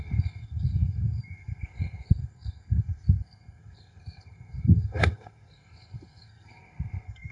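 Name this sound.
golf club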